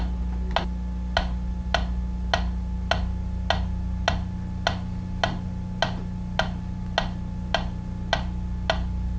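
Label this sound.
metronome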